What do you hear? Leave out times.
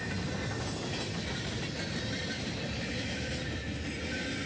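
CSX freight train of covered hopper cars rolling past close by: a steady loud rumble of steel wheels on the rails, with thin high squealing tones from the wheels coming and going.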